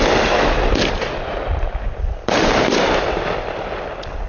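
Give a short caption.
AFW Aquarian 200-gram consumer firework cake firing its peony shots one after another.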